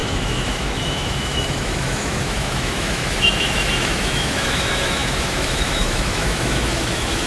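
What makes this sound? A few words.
traffic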